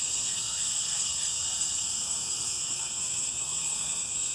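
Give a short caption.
Steady, high-pitched chorus of insects chirring in the background.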